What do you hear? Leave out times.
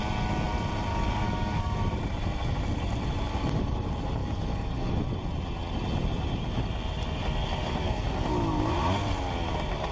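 Simson S50 moped's 50 cc single-cylinder two-stroke engine running under way.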